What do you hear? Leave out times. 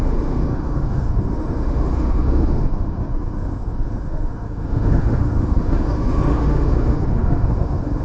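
Dual-sport motorcycle engine running loud as the bike rides a rough dirt trail.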